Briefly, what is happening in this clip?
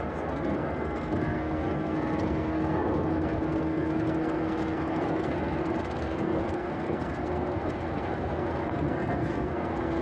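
115 series electric train running, heard from inside the car: a steady rumble of wheels on rail, with a humming tone that climbs slowly in pitch as the train picks up speed.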